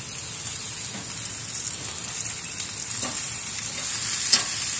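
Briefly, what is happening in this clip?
Chicken drumsticks sizzling on a hot grill, a steady hiss, with a few sharp clicks of metal tongs against the meat and grate as the pieces are turned.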